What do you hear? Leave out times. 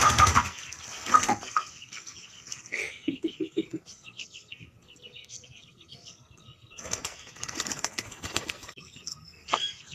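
Domestic pigeons and chickens flapping their wings.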